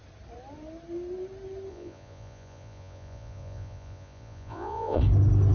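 Two meowing cries: a drawn-out one about half a second in that rises and falls, and a shorter rising one near the end. Right after the second comes a sudden loud burst of noise that fades within about half a second.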